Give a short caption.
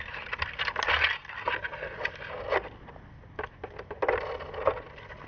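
Tree climber moving on a hemlock trunk: irregular rustling and scraping of bark and branches close to the microphone, with a few sharp knocks.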